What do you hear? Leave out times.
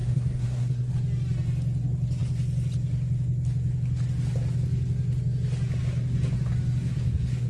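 A steady low engine drone.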